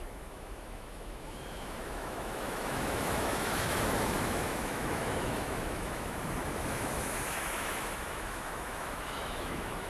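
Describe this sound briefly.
Sea waves breaking and washing up a shingle beach.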